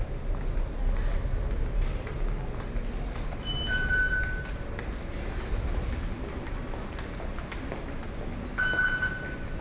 Sun Yat-sen Memorial Hall Station - soundwalk
From the underground passage into the MRT station, Sony PCM D50 + Soundman OKM II
Taipei City, Taiwan, 10 September, 14:53